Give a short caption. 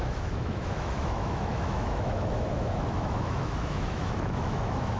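Wind buffeting an action camera's microphone while skiing fast, with skis hissing and scraping over packed, groomed snow. The rush of noise is loud and steady throughout.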